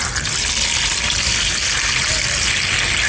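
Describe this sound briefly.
A thin stream of water pouring steadily into a stainless steel bowl, splashing onto a giant freshwater prawn and the water already in the bowl as the prawn is rinsed before cutting.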